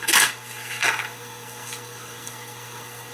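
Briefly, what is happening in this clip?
Perforated sheet-metal power-supply cover of a Philips PM6680B counter being worked loose and lifted off, making a series of light metallic clicks and rattles.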